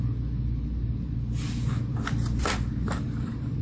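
Handling noise of plastic N-scale model train cars being moved by hand on a cardboard box insert: a brief soft rustle and a few small clicks, the sharpest a little under three seconds in, over a low steady hum.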